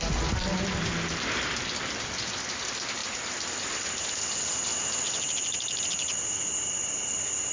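Steady patter of rain under the closing logos, with a fast high trill around the middle and a thin, high, steady tone coming in about two-thirds of the way through.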